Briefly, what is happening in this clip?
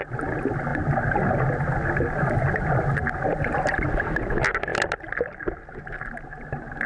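Muffled underwater noise in a flooded cave.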